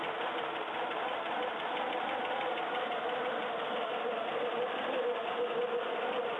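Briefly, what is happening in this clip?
Citroën GS air-cooled flat-four engine running steadily at an even speed.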